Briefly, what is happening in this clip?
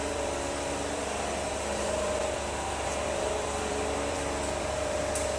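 Single-head UPVC window welding machine running during a corner weld.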